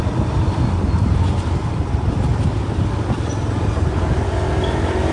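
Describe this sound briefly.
City street traffic heard from a moving vehicle: a steady low road and wind rumble.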